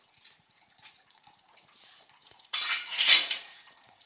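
Steel pots and pans being washed by hand with water: faint clinks at first, then a loud burst of clanking and splashing about three seconds in, lasting under a second.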